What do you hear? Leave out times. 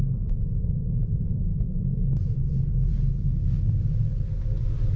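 Steady low rumble inside a moving gondola cabin.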